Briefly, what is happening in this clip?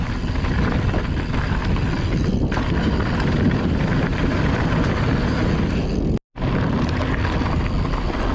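Wind buffeting the bike-mounted camera's microphone, with the rumble of mountain-bike tyres rolling over a dirt trail, a steady low rush.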